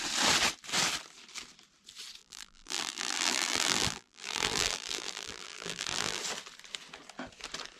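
Tissue-paper wrapping crinkling and rustling as it is pulled off rolled paper prints by hand, in several long bursts with short pauses between.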